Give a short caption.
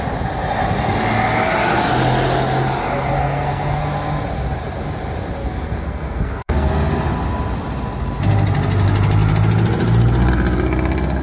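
Vintage cars driving past one after another, their engines running over road noise.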